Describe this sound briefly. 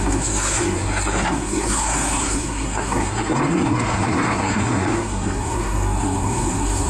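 JCB 3DX backhoe loader's diesel engine running steadily under hydraulic load as the backhoe digs and swings. Soil and clods pour from the bucket into a steel tractor trolley, making several louder rough stretches.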